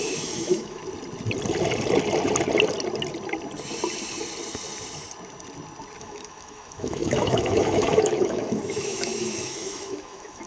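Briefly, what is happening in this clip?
Scuba diver breathing through a regulator underwater: a short hiss on each inhale.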